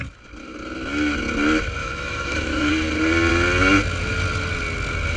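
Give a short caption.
2000 Honda CR250R single-cylinder two-stroke engine revving hard, its pitch climbing and dropping over and over as the rider accelerates and shifts along the trail.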